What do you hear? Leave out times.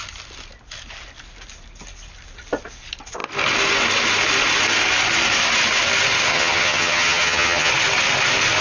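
Wheat grains being poured into the hopper of a small homemade seed-cleaning machine, with light scattered clicks.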